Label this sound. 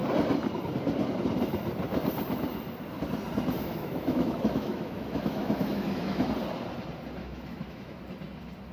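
train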